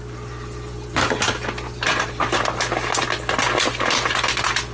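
Irregular clicking and crinkling of something being handled close to the microphone, starting about a second in, over a steady low hum.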